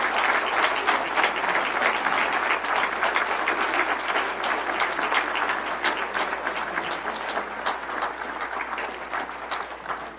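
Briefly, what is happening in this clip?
Audience applauding at length.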